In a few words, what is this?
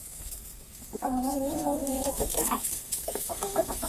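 chicken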